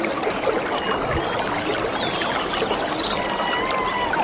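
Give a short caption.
Steady rush of flowing stream water.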